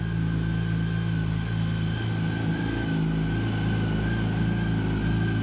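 2004 Yamaha R1's inline-four engine, fitted with an aftermarket Micron exhaust, idling steadily at an even pitch.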